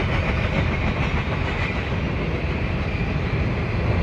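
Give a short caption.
Double-stack intermodal freight cars rolling past: a steady, continuous rumble with wheels clacking over the rail joints.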